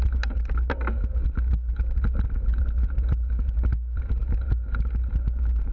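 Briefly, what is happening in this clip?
A mountain bike riding a dirt singletrack.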